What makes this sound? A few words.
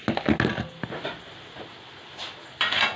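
frying food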